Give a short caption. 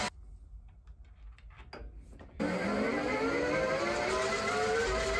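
Milling machine motor running while a small drill bit in its drill chuck drills a hole in a steel valve chest block, with a slowly rising whine.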